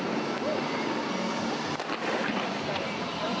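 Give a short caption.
A fireworks display, with many aerial shells going off together in a continuous barrage. It crackles and pops densely.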